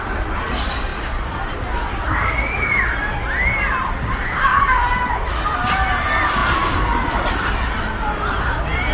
Helmut-Schmidt-Allee, München, Deutschland - Freiham at Noon
A construction site in the immediate vicinity of the education campus at lunchtime in Freiham